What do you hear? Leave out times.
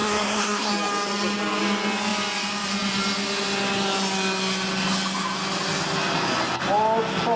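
Several Yamaha cadet-class racing karts with small two-stroke engines running together at a steady, nearly unchanging pitch.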